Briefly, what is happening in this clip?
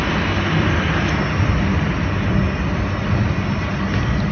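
Steady low running hum of a jewelry laser welding machine's cooling equipment, its fans and water chiller.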